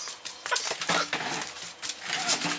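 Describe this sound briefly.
A heavy cardboard box holding a 14-inch bandsaw being shoved and slid along a wooden workbench, giving irregular scraping and bumping.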